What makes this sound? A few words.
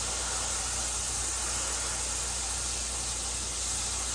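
gas torch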